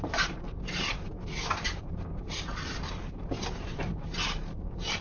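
Metal spatula scraping and stirring a thick, crumbly mixture of ground peanuts and jaggery syrup around a metal kadhai, in repeated scraping strokes at an uneven pace of one to two a second.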